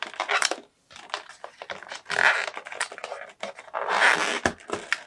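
Cardboard and plastic packaging handled by hand: scraping and rustling in three louder spells, near the start, in the middle and about four seconds in, with scattered light knocks and clicks.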